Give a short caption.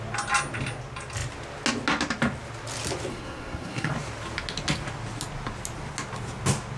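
Small plastic toilet-seat bolts, washers and porcelain parts being handled: scattered clicks and clinks.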